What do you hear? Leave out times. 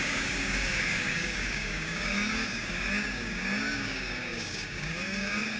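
A 2002 Blade Striker 600 race snowmobile's engine revving hard under racing throttle.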